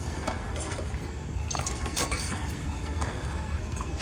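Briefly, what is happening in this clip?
Footsteps on gravel, irregular steps and scuffs, over a steady low rumble.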